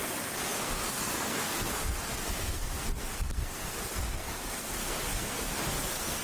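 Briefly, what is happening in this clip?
Heavy thunderstorm downpour with strong wind gusts buffeting the microphone as a loud low rumble.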